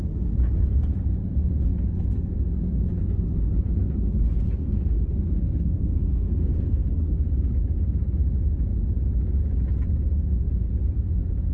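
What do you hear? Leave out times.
Low, steady rumble of an Airbus A320-200 heard from inside the passenger cabin.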